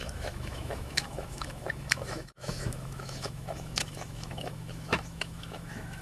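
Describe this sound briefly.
Close-miked chewing of boiled beef shank, with many sharp wet mouth clicks and smacks, while leafy greens are handled by hand.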